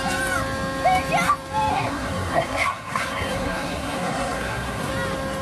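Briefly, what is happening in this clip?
Outdoor fairground ambience: a steady machine hum holding one pitch, with indistinct voices calling and chattering in the background.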